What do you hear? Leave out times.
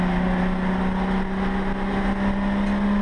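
Racing saloon car's engine heard from inside the cockpit, running hard with a loud, steady drone.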